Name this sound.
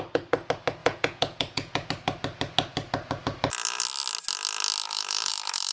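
hand tool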